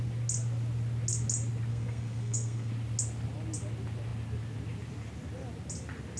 Plage de Mémard, Aix-les-Bains, France - Tout près
Couché sur le côté dans l'herbe pour abriter le ZoomH4npro du vent, un rouge-gorge chante tout près et vient se poser à 2mètres échange de regards, il n'est pas craintif, il rejoint son perchoir dans l'arbre et délivre une série de cliquetis. Passants sur le chemin proche, rumeurs de la ville au loin.